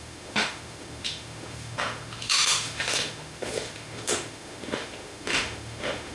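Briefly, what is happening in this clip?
Close-up crunching and chewing of crisp tortilla chips in the mouth: about a dozen short, irregular crunches.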